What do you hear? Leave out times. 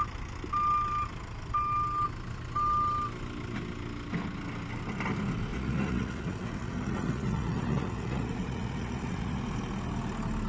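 Mahindra EarthMaster SX backhoe loader's diesel engine running under load as it works soil with its front loader bucket, its sound rising and falling.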